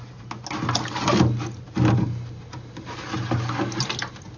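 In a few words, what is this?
water splashing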